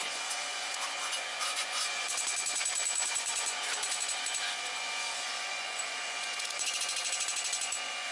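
Hammer rapidly tapping a cam bearing driver bar, driving a camshaft bearing into the cam tunnel of an LS engine block. The taps come in quick runs of several strikes a second, the busiest about two and a half seconds in and again near the end.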